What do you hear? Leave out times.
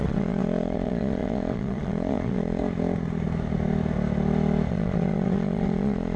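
Honda CRF250 dirt bike's single-cylinder four-stroke engine running as it is ridden off-road, its pitch rising and falling with the throttle.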